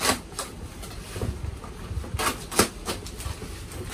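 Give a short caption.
A shipping package being opened by hand: cardboard and packaging rustling and crinkling.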